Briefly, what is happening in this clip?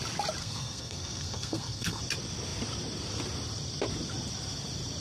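Steady high-pitched chorus of crickets and other night insects, with a few short sharp clicks scattered through it.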